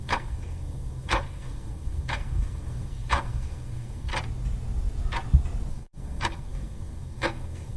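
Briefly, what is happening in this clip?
Clock-style ticking of a countdown timer.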